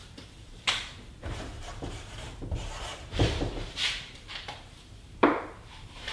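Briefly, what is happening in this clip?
Whiteboard being erased and written on with a dry-erase marker: rubbing and marker strokes on the board, with scattered knocks.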